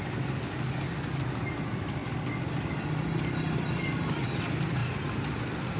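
Steady low rumble of idling engines and street traffic.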